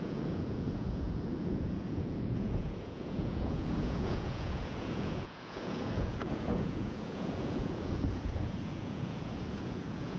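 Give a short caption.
Whitewater rushing over a steep rapid and waterfall drop, heard close up from a kayak-mounted GoPro, with water and wind hitting the microphone.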